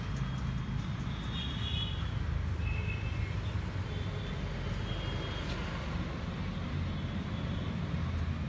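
Steady low rumble of road traffic, with a few faint short higher-pitched sounds over it.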